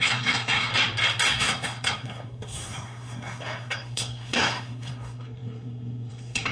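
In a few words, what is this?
metal parts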